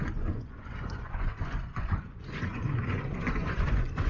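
Ford Ranger pickup with a 2.2 L turbo-diesel jolting along a rough gravel track: a steady low rumble of tyres and engine, with constant irregular rattling and knocking from the truck and its fittings over the bumps.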